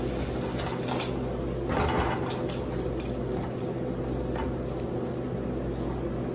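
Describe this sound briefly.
Diced raw salmon being scraped off a plastic cutting board into a pot of hot water: soft scrapes and light taps.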